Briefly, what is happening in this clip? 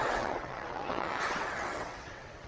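Skis and poles working on packed snow.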